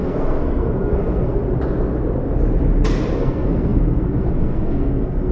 CSW stairwell in windstorm, Torun Poland
creaking of the stairwell structure during a wind storm, Center of Contemporary Art Torun
7 April 2011